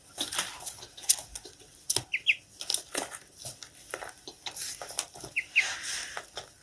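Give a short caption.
Ducklings pecking at feed scattered on newspaper: faint, irregular ticking and rustling of bills on paper and grain.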